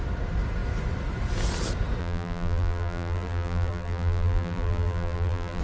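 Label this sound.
zipper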